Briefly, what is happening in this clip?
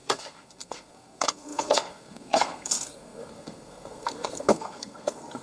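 Belt-fed machine gun firing from a vehicle turret.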